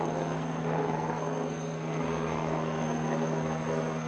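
Eurocopter Tiger attack helicopter in a low hover, its twin turboshaft engines and rotor running: a steady turbine whine with a high whistle over the beat of the main rotor.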